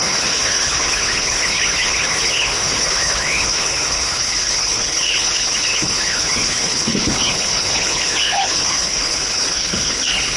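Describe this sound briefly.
Outdoor ambience of a steady high insect drone with many short bird chirps and calls scattered through it.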